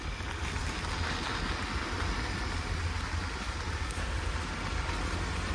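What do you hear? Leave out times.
A car driving along a rough dirt and brick road: steady engine and tyre noise under a heavy low rumble of wind on the microphone held out of the open window.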